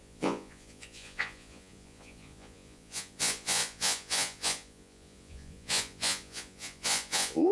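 An aerosol can of Bed Head Oh Bee Hive! matte dry shampoo sprayed into hair in short hissing puffs. A run of about six quick puffs comes a few seconds in, and another run of about six follows near the end.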